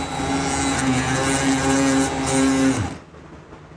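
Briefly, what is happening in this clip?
Homemade mini drill, a 775 DC motor in a PVC-pipe body with a brass chuck, running and boring small holes into a wooden block.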